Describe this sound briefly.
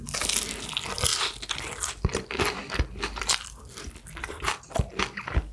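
Biting and chewing crispy Kyochon Honey Combo fried chicken: many quick, irregular crunches of the fried crust with wet chewing between them.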